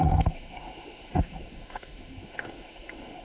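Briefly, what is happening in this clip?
Camera moving through the water with a snorkeler.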